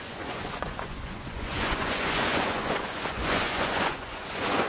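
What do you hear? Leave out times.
Wind buffeting the microphone over rushing sea water as a sailing catamaran moves under spinnaker. The noise swells and eases in several surges.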